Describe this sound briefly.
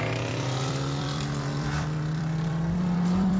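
Dodge Challenger engine accelerating in one long pull.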